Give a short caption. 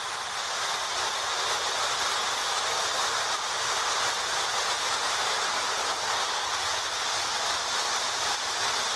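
Marx tinplate toy electric trains running on three-rail track.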